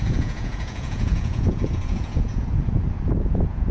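Passenger train running, heard from on board: a steady low rumble with a faint high-pitched whine over the first couple of seconds.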